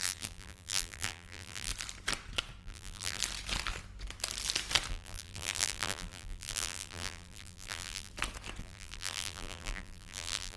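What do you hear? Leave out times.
Hands squeezing and tearing apart a modelling-clay figure whose dried outer crust cracks: a dense run of dry crackles and crunches.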